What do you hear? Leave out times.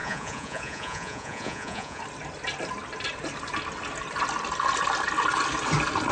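1991 Kohler Wellworth toilet flushing properly.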